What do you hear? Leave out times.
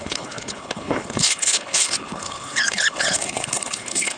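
Hydraulic floor jack being set under the car and worked by its handle: a run of metal clicks, clinks and knocks.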